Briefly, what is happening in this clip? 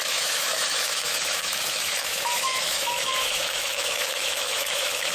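Raw chicken breasts sizzling steadily as they fry in hot oil in a cast-iron Dutch oven.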